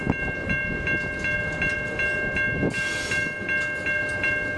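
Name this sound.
freight train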